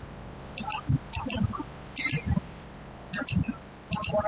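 Computer mouse clicking about six times, each click a quick double tick of press and release, as a colour is picked on screen.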